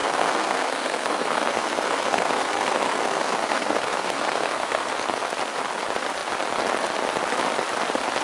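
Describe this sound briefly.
Steady rain falling, an even hiss of drops with no other sound standing out.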